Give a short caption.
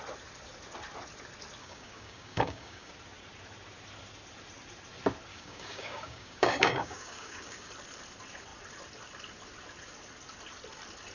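Knife cutting fish into pieces on a board.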